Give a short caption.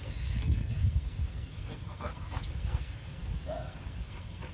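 A Border Collie running close by, panting, with scattered scuffs and taps of her paws on dirt and concrete.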